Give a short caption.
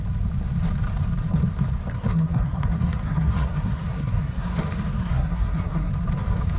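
Steady low rumble of tyres on a gravel dirt road mixed with wind noise, with a faint steady whine underneath, from a vehicle travelling along the road.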